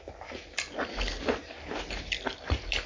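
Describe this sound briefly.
Close-up eating sounds of two people eating rice and curry with their hands: wet chewing, lip smacks and crunching bites, with many irregular sharp clicks.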